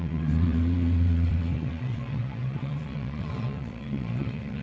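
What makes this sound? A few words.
car engine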